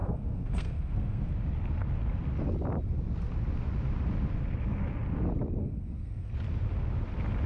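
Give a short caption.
Wind buffeting the microphone of a mountain bike rider's camera at speed down a dirt jump line, with the tyres rolling on packed dirt.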